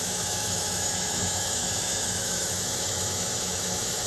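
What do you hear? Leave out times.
Narrow bench belt sander running steadily, with the abrasive rasp of a steel golf shaft tip pressed against the belt in several passes.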